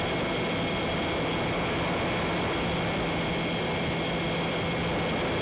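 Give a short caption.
A model airplane's motor and propeller running steadily, heard through its onboard camera's microphone over heavy wind rush. The sound is loud throughout.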